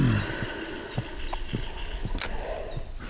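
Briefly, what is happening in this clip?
Open-air lakeside ambience from a small boat.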